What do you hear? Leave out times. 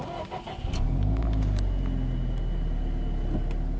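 Subaru Impreza WRX STI's turbocharged flat-four engine.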